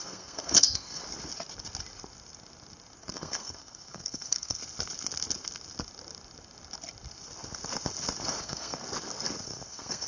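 Loose gravel and small stones crackling and trickling as a gloved hand scrapes into a gravel bank, with scattered clicks of pebbles and one sharper click about half a second in.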